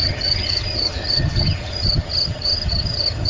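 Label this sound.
cricket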